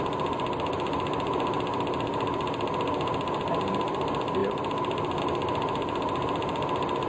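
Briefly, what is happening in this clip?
Film projector running, a steady mechanical whir and rapid clatter with a constant hum-like tone.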